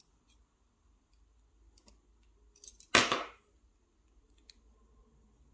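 Small metallic clicks of tweezers handling tiny lock pins and springs while a lock is being disassembled, with one much louder, sharp clack a little over three seconds in.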